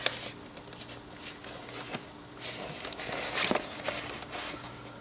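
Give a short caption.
A cardboard action-figure box with a clear plastic window, being turned over in the hands.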